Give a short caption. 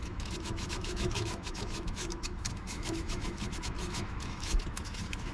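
Close handling noise of hands working wires and parts inside an air-conditioner condenser cabinet: a dense run of small clicks, rubs and scrapes of wire and metal, with a faint steady low hum underneath.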